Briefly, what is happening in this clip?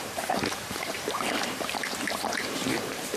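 Husky–Malamute mother dog licking her newborn puppy.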